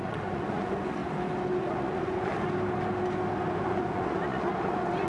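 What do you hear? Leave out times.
Claas Jaguar 970 self-propelled forage harvester running under load while chopping maize, a steady whine over its engine, with a tractor running alongside.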